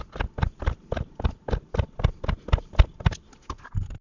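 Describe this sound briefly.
Plastic hand pump on a gallon jug of resin being worked stroke after stroke to dispense into a measuring cup.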